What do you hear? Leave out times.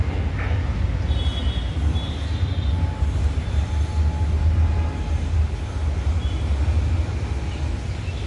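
Outdoor city ambience: crows cawing and other short bird calls over a low rumble of traffic. The background changes abruptly a few times.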